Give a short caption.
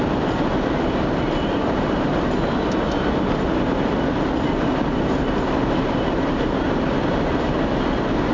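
Steady road and engine noise inside a moving car's cabin, a constant drone with no breaks.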